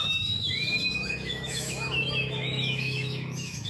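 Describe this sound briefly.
Many caged songbirds singing at once in a bird-singing contest, a dense, continuous tangle of overlapping high chirps, whistles and trills.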